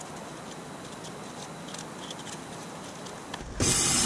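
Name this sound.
bandsaw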